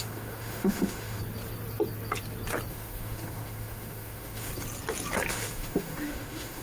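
A steady insect drone with a handful of short, sharp clicks and scrapes scattered through it, from a knife shaving a bamboo stick.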